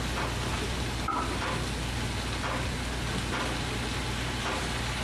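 Cubed extra-firm tofu frying in coconut oil in a skillet: a soft, steady sizzle with a few faint pops and crackles.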